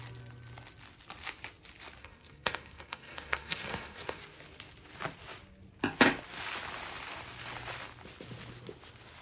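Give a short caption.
Plastic bubble wrap crinkling and rustling irregularly as it is unwrapped from around a box.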